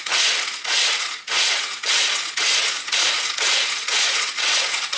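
Pull-cord manual food chopper chopping walnuts and cashews: about two quick pulls a second, each one a rasping whir of the spinning blades and the nuts rattling in the plastic bowl.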